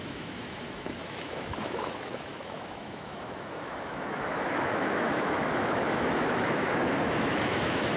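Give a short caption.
Atlantic surf breaking and washing up a dark sand beach.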